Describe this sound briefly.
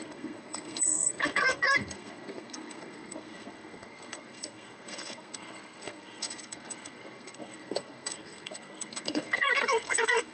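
Scattered light clicks, taps and crackles of ground beef being spooned into crisp corn taco shells: a wooden spoon scraping and knocking in a plastic colander, the hard shells rattling as they are filled.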